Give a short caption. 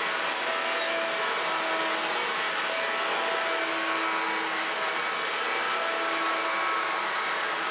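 Hoover Quick Broom 2 two-speed stick vacuum running steadily with a motor whine as it is pushed over carpet.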